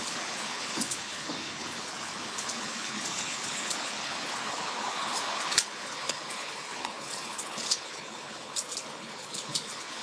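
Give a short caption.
Narrow-gauge steam locomotive pulling its train away, steam hissing and the sound slowly fading as it draws off, under rain and wind noise. Scattered sharp clicks run through it.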